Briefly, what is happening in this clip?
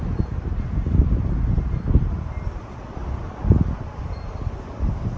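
Wind and handling noise on a handheld smartphone's microphone: an uneven low rumble with irregular soft thumps, and now and then a faint brief high tone.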